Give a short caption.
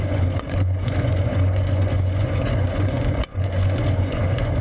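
Steady, loud wind and road-vibration rumble picked up by a seat-post-mounted GoPro Hero 2 on a moving bicycle, with a few brief dips and knocks as the bike goes over bumps.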